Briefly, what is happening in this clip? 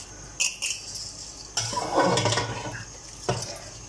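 A spoon scraping and clinking against a steel bowl as soaked rice is tipped out of it into boiling water.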